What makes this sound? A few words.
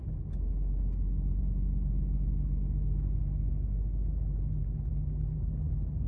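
vehicle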